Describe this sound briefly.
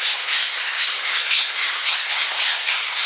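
Many small birds chirping at once in a dense, continuous chorus of short, high chirps.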